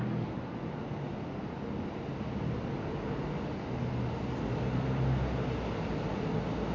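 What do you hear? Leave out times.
Electric commuter train running on the tracks: a steady rumble of wheels on rails.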